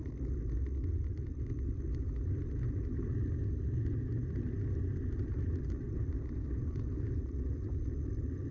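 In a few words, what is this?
bicycle riding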